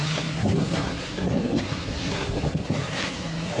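An engine running with a steady hum, under wind buffeting the microphone, with scattered rustles and knocks from a cardboard box of small flags being handled.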